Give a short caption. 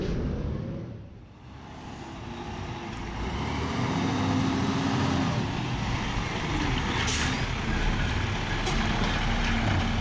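Peterbilt 520 garbage truck with a McNeilus AutoReach side-loader body, its diesel running as it drives along the curb and stops, with several short air-brake hisses.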